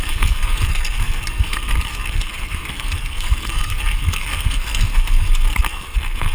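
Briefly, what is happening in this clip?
Giant Reign full-suspension mountain bike descending a dry, rocky dirt trail: tyres running over dirt and stones and the bike rattling and clattering over bumps, with a steady low rumble of wind on the microphone.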